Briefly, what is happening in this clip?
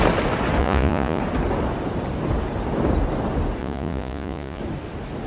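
Thunder.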